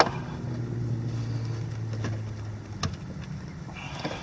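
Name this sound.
pliers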